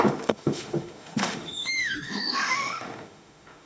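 A door being handled and opened, with sharp latch clicks and knocks, followed by about a second of a high, wavering squeak.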